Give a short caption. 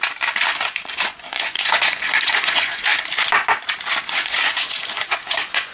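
Clear plastic packaging bag crinkling as it is handled, with small plastic toy kitchen pieces inside.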